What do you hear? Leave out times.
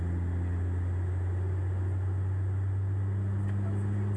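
Turboprop airliner's propeller and engine drone heard from inside the cabin beside the propeller: a steady low hum over a broad rushing noise.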